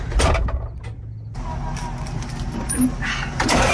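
John Deere tractor's diesel engine idling, heard from inside the cab, with one sharp knock about half a second in.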